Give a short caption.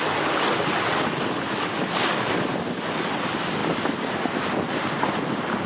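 Wind buffeting the microphone over water rushing and splashing along the hull of a racing sailing yacht under way, swelling and easing with the gusts and waves.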